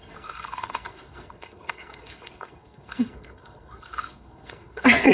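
Boston terrier biting and chewing a piece of watermelon held in a hand, with small wet crunches scattered throughout. A sharper, louder burst of noise comes about five seconds in.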